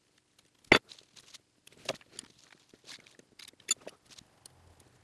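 Small hand tools clicking against the rocker-arm adjusting screws and lock nuts of a Subaru EJ253 SOHC cylinder head during a valve adjustment. A handful of separate sharp metal clicks, the sharpest about half a second in.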